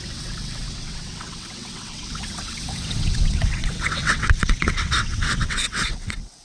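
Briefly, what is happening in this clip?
Water trickling and dripping around a kayak gliding on a river, as from a paddle and the hull, over a steady low rumble.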